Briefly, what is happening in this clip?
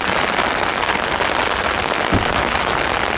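Steady rain falling, an even hiss made of many small drop ticks.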